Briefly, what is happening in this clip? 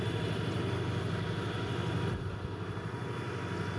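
Diesel freight locomotive approaching slowly at the head of a train of hopper cars, its engine running with a steady low drone that grows louder as it nears.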